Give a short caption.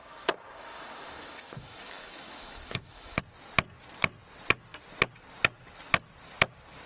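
Hammer driving nails into rough-sawn wooden floor planks.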